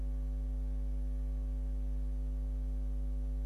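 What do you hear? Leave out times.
Steady electrical mains hum with a buzzing stack of overtones, unchanging throughout.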